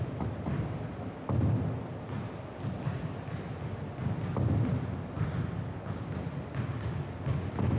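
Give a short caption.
Medicine balls and basketballs thudding and bouncing again and again as they are tossed up, caught and dropped onto a wooden gym floor.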